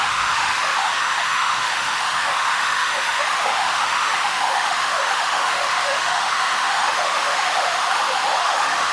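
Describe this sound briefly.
Rocky forest stream running over boulders and small cascades: a steady, even rush of flowing water that stays constant throughout.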